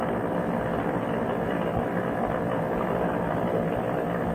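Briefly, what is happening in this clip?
Paramotor trike's engine and propeller running steadily in flight, an even drone that holds the same pitch throughout.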